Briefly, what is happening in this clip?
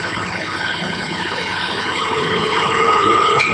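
Pile-rig winch machine running steadily as it works the cable.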